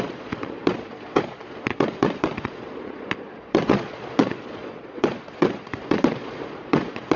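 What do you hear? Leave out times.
Fireworks display.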